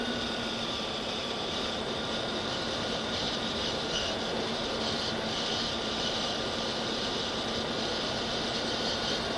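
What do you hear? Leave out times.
Small motor and propeller of an FPV model aircraft running steadily in flight, picked up by its onboard camera microphone: a constant whine of held tones over a steady rush of air.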